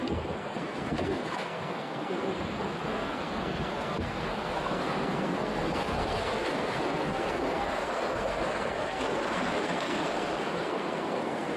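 Fast river water rushing and splashing around an open canoe running a small rapid, growing louder toward the end, with occasional splashes of paddle strokes.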